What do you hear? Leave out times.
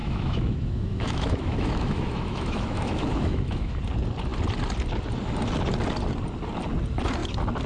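Mountain bike descending a rough dirt trail, heard from an action camera worn by the rider: constant wind rushing over the microphone mixed with the rattle and clatter of the bike over rocks and ruts, rising and falling with the terrain.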